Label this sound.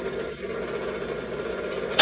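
stand mixer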